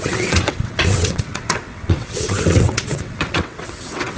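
Paracord strands rustling and swishing as they are pulled through a woven collar, with scattered soft clicks and brushing noises from handling the cord and a metal D-ring.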